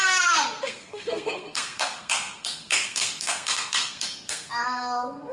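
A child's high voice exclaiming with a downward glide in pitch, then a quick run of hand claps, about four a second, for about three seconds. A short child's vocal sound comes near the end.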